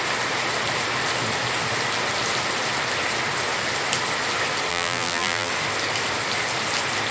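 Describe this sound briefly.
Steady rain falling on a concrete yard, with now and then a sharper tick of a single drop close by.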